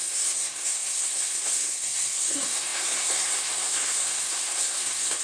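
Squeezed, shredded bamboo shoots sizzling steadily in hot mustard oil in a kadhai, being fried to take off their sourness.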